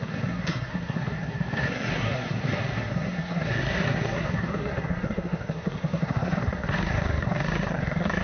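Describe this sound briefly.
Engine of a 1984 Honda 50cc step-through motorcycle, a 49 cc single-cylinder four-stroke, running steadily through its original silencer.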